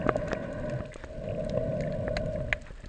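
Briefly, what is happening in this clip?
Underwater sound from a submerged camera while snorkeling.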